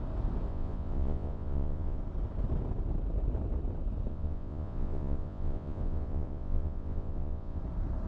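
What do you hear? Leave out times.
Steady wind buffeting the microphone over the drone of a Yamaha Super Ténéré's parallel-twin engine and tyres, cruising at highway speed.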